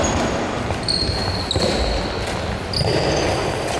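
A handball thudding on the sports hall floor about three times, at the start, near the middle and about three seconds in, with short high shoe squeaks on the court between, echoing in the large hall.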